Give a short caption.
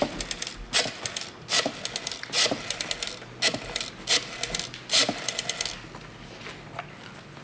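Black rotary desk telephone being dialled.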